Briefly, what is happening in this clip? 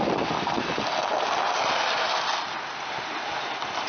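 2002 Ford F150 pickup's 5.4-litre V8 truck running, a continuous vehicle noise that swells and eases.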